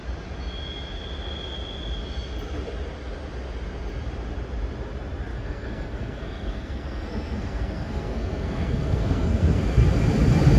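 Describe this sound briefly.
A departing locomotive-hauled passenger train rolling away over station tracks and points, a steady low rumble that fades into the distance.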